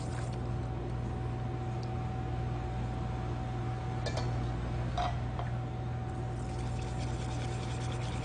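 A wire balloon whisk beats a wet egg-yolk mixture in a stainless steel bowl with a scratchy, sloshing sound. The whisking eases in the middle while cold milk is poured in a little at a time from a plastic measuring cup, with a couple of light clicks, then picks up again. A steady low hum runs underneath.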